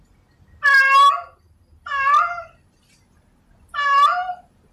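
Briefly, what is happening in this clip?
Calico cat meowing repeatedly.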